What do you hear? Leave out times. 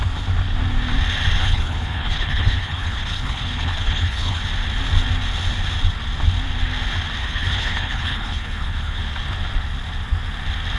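BMW R1200GS Adventure boxer-twin engine running at a steady pace under strong, continuous wind buffeting on the microphone while riding a dirt track, with a deep rumble throughout.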